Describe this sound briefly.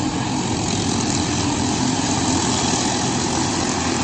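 Small engines of racing karts running laps together: a continuous drone that wavers in pitch and swells slightly a few times as the karts come around.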